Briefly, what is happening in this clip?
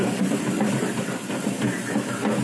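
Manual push sweeper with wheel-driven spinning brushes, pushed across a hard floor: a steady low rumble from the brushes and wheels, with irregular clicks and ticks as it rolls.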